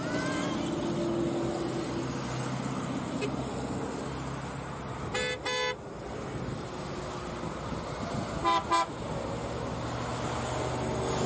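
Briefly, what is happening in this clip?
Old Comecon-era cars running, with several short horn toots.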